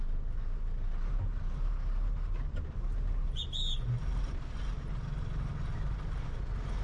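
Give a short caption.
Diesel bus engine running with a steady low rumble, heard from inside the driver's cab as the bus moves slowly. Four brief high-pitched bursts cut through.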